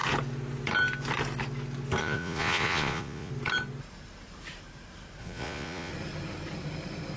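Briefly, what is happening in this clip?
Frozen shrimp tipped from a bag, clinking one by one into a glass bowl over a steady low hum.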